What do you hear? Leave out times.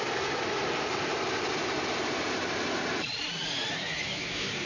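AV-8B Harrier II's Rolls-Royce Pegasus vectored-thrust turbofan running at hover power: loud, steady jet noise with a slowly falling tone.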